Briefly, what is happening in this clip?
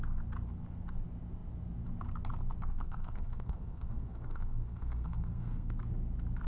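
Typing on a computer keyboard: quick, irregular runs of key clicks with short pauses between them, over a steady low hum.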